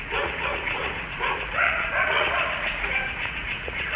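A dog barking repeatedly, with short barks coming about two a second.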